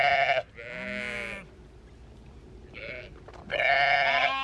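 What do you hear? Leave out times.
Sheep bleating repeatedly: about a dozen wavering calls at different pitches from several animals, some much louder than others.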